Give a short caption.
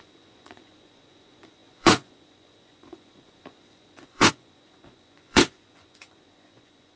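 Balloons burst with a pin, three sharp pops.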